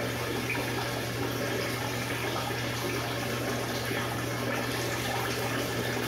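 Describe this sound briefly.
Water swirling and trickling steadily in a small vortex fountain, a whirlpool turning in a clear water-filled cylinder, with a steady low hum underneath.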